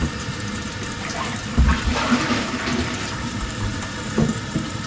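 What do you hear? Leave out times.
Toilet fill valve (ball cock) refilling the emptied tank of a Kohler toilet after the supply valve is opened: steady rushing water.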